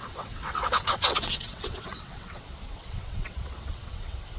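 American red squirrel chattering: a loud burst of rapid rattling notes, starting about half a second in and lasting about a second and a half.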